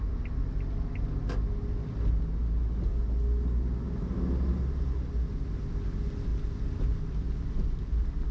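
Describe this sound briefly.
Steady low rumble of a car driving on wet city streets, heard from inside the cabin, with tyre and rain noise.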